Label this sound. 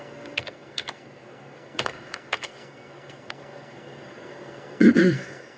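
keyboard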